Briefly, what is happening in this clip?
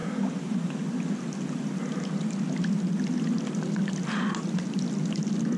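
Shallow trout stream flowing and gurgling steadily.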